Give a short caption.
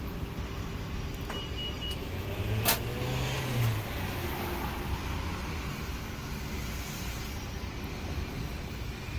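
Roadside street ambience with steady traffic noise.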